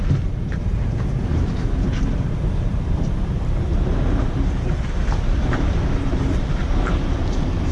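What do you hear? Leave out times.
Scania R450 truck on the move, its straight-six diesel engine and the road giving a steady low rumble.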